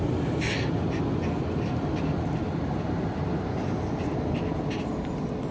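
Automatic car wash machine running around the car, heard from inside the cabin: a steady rumbling noise with a brief hiss about half a second in and a few faint knocks.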